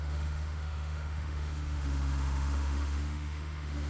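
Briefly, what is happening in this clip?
Small crawler bulldozer's diesel engine running steadily under load as it pushes dirt.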